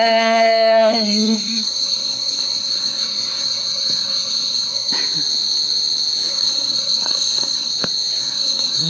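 A steady, unbroken high-pitched insect trill, cricket-like, fills a pause in unaccompanied Karen chanted singing. A held sung note ends about a second in, and the singing comes back just before the end.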